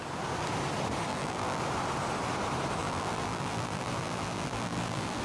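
Steady rushing hiss of background noise, even throughout, with no distinct events apart from one faint tick about a second in.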